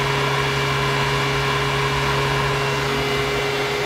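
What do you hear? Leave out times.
Steady electrical hum with a faint higher whine from an INVT GD20 variable-frequency drive and the three-phase motor it runs, as the drive brings the motor up to speed in reverse.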